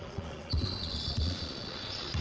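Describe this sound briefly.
Basketball being dribbled on a wooden court floor.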